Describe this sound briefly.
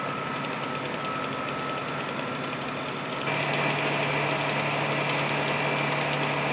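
Fire apparatus diesel engines running, a steady mechanical drone with constant hum tones that grows louder in two steps.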